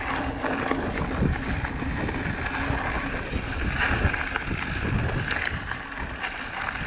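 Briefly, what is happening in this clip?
Ride noise from a Trek Procaliber 9.6 mountain bike on a dirt trail: wind rumbling on the action camera's microphone, the tyres rolling over the dirt, and scattered small clicks and rattles from the bike.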